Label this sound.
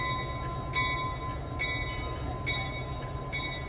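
diesel locomotive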